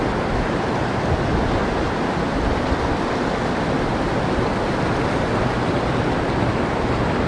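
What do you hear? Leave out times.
Fast river water rushing over a rocky riffle.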